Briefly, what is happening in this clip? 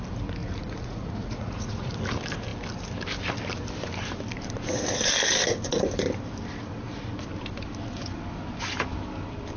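Dogs biting and chewing on a raw whole chicken, with small wet crunches and clicks.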